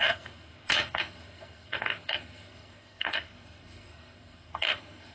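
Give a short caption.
A deck of tarot cards being shuffled by hand: about a dozen short, sharp card snaps and slaps at an irregular pace.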